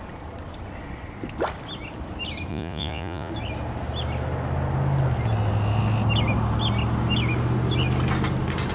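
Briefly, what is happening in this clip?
Birds singing over and over.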